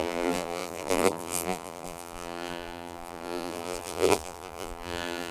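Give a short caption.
A foil bubble-wrap (Reflectix) pot cozy crinkling and rustling as it is handled and fitted around a steel canteen cup, with scattered light clicks and knocks.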